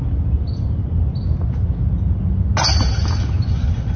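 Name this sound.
disc golf basket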